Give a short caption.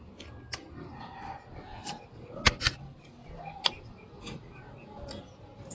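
Close-up eating sounds: irregular lip smacks and chewing clicks as rice is eaten by hand.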